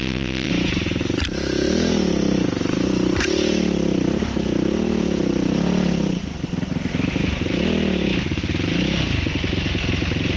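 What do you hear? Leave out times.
Enduro dirt bike engine riding a trail.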